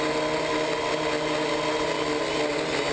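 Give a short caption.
Quadcopter's electric motors and propellers running steadily in flight, heard close up from the onboard camera: a loud, even whine of several overlapping tones that waver slightly as the motors adjust their speed.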